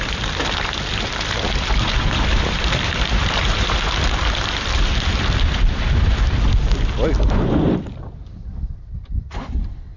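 Pickup truck driving across a grass field, with heavy wind rushing over the microphone along with tyre and engine noise. About three-quarters of the way through the rush cuts off sharply, leaving a much quieter run of the truck with a few clicks.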